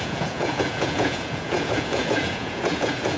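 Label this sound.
freight train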